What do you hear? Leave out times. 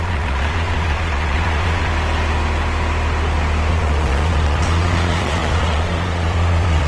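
A 12-valve Cummins 5.9-litre inline-six turbo diesel in a 1995 Dodge Ram running at low revs, its pitch shifting a little as the truck moves off.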